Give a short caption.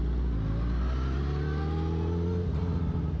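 Motorcycle engine on the move with its pitch rising as it accelerates. After a cut, another motorcycle rides in traffic with wind and road noise, its engine rising and falling slightly.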